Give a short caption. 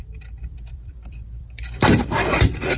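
Small parts of a model train locomotive being handled: faint clicks.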